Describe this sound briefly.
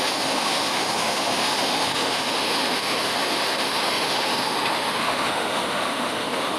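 Waterfall pouring into a pool, a steady rushing splash of falling water.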